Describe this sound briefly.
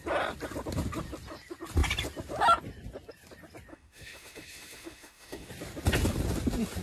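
Red junglefowl roosters clucking in short calls.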